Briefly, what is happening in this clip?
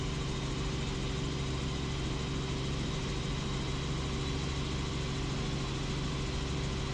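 Helicopter running: a loud, steady engine and rotor drone with a thin high whine over it.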